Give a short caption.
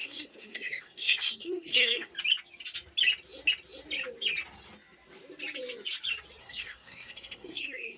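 Budgerigars chattering and warbling.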